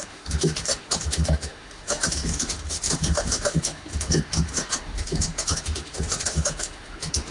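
Quick, irregular light taps and clicks of a loaded watercolor round brush being tapped to flick crimson paint spatter onto the paper.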